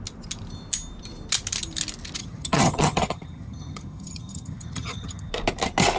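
Small metal tool parts clinking and clattering as they are handled, with scattered light clicks, a louder clatter about two and a half seconds in and another near the end.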